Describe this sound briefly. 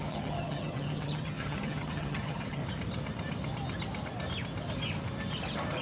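Outdoor ambience of scattered short bird chirps and calls over a steady hiss, with a constant high-pitched whine throughout.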